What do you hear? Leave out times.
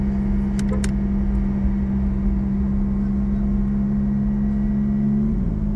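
2021 Porsche 718 Cayman GT4's 4.0-litre flat-six through Soul over-axle exhaust pipes with the exhaust valves held open, heard from the cabin with the windows down.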